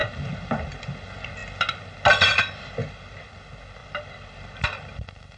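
Dishes and cutlery clinking and knocking at a supper table: scattered short clinks and taps, with one louder half-second clatter a little over two seconds in, over the steady hum of an old film soundtrack.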